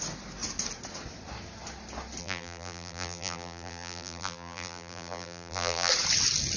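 German Shepherd splashing water in a plastic bucket. Light splashes and clicks come first, then a loud splash about five and a half seconds in that lasts over a second.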